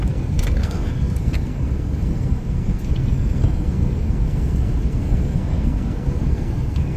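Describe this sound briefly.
Vehicle driving slowly on a lake ice road: a steady low rumble of engine and tyres.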